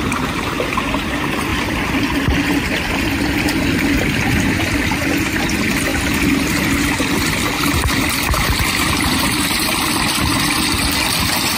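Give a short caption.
A small, shallow creek trickling: a faint, steady rush of running water, with a few brief sharp clicks.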